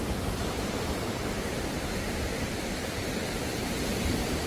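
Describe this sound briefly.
Small ocean waves breaking on a sandy beach.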